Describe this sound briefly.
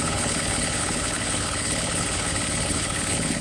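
Electric sewing machine running at a steady speed, stitching a trouser seam.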